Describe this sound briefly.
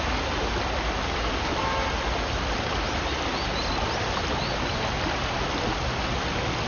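Shallow stream running over rocks: a steady rush of flowing water.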